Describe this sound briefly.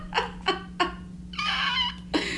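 A woman laughing in a quick run of about eight short pitched pulses.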